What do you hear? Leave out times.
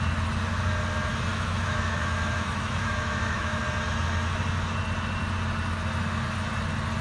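CAT 320D RR hydraulic excavator's diesel engine running steadily while it works, with four sharp knocks.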